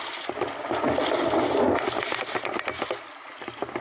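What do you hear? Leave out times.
Water rushing and splashing against a kayak hull as it is paddled through breaking surf, in loud washing surges.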